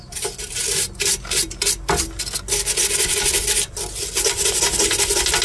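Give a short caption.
A small wire brush scrubs rust and grime off the brake pipe union on a rusty drum-brake backing plate in rapid back-and-forth strokes, cleaning the fitting before it is undone.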